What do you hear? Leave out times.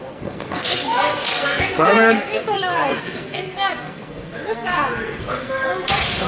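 Sparring swords striking: clusters of sharp clashes and hits at intervals, echoing in a large sports hall, with shouting voices between them.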